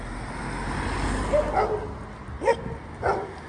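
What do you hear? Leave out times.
Dogs barking in short, scattered barks, some in quick runs, while cars drive past on the street now and then.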